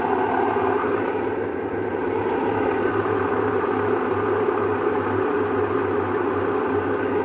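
Whirlpool Cabrio top-load washer spinning in its spin cycle, with a loud, steady hum from a worn tub bearing that is bad and makes a lot of noise.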